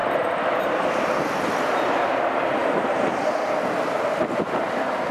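Twin jet engines of an F/A-18F Super Hornet flying in the landing circuit between touch-and-goes: loud, steady jet noise, with some wind buffeting the microphone.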